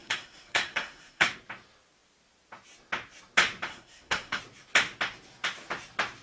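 Chalk writing on a blackboard: a run of sharp taps and short scrapes as each stroke is laid down, about two or three a second, with a pause of about a second near the middle.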